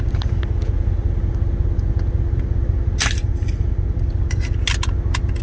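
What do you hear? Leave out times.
Pickup truck's engine running with a steady low drone inside the cab.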